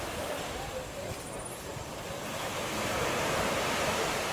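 Steady rushing outdoor noise, like surf or wind, that eases a little around the middle and swells again near the end; no monkey calls stand out.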